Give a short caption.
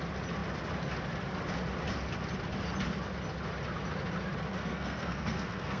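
Haybine mower-conditioner and the tractor pulling it running steadily under load while mowing hay, a continuous heavy mechanical din with a strong low hum and a dense rattle and hiss above it.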